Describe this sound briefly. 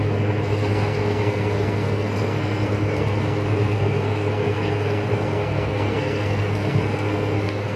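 Bonda batter deep-frying in hot oil in a kadai.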